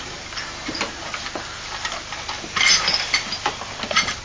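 Irregular clicks, knocks and clinks of objects being handled in a wooden box in a wall cupboard, with a short, louder clatter about three seconds in.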